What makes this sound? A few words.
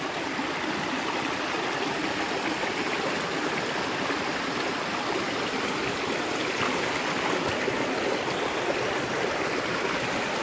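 stream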